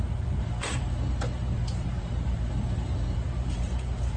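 Small plastic toy-kitchen pieces clicking and tapping as they are handled, a few sharp clicks with the loudest about a second in, over a steady low hum.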